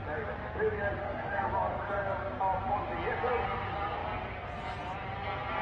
Unnamed Road, Derby, UK - British Motorcycle Grand Prix 2004 ... 250 race ...
British Motorcycle Grand Prix 2004 ... 250 race ... one point stereo mic to mini-disk ... commentary ...